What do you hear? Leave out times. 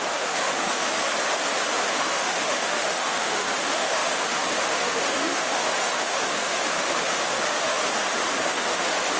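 A thin waterfall falling from a rock ledge and splashing into a shallow plunge pool: a steady, even rushing hiss of falling and splashing water that does not change.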